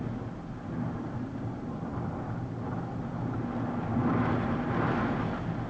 Angra do Heroísmo, Portugal - Lorenzo Hurricane
Lorenzo Hurricane beating the window where i was sleeping at a frightening night.